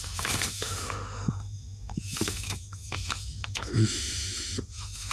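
Pages of a paperback book being leafed through and handled: soft paper rustles with scattered light clicks and taps.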